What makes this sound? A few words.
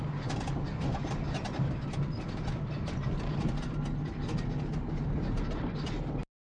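motorcycle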